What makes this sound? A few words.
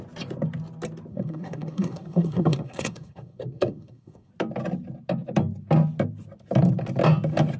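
window regulator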